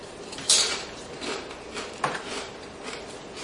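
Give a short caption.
Crinkly snack-chip bag rustling and crackling as a hand rummages inside for chips.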